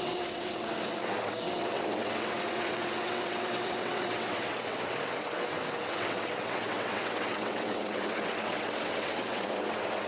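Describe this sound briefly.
A single-rotor FPV drone's electric motor and propeller running in flight, heard from on board: a steady high whine that wavers a little in pitch over a rush of prop wash and wind. A lower propeller hum rises and falls as the throttle changes.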